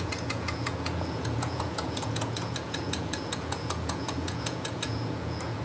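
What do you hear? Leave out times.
Wire whisk clicking against the side of a ceramic bowl while beating gram-flour batter with water to break up lumps.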